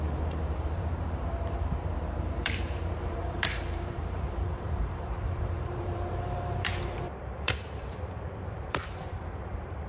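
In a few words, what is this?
chopping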